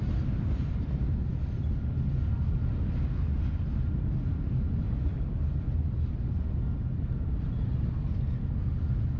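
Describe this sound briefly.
Double-stack intermodal train's well cars rolling past at speed, a steady low rumble of steel wheels on rail.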